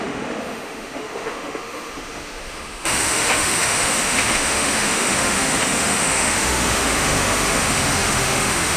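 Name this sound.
train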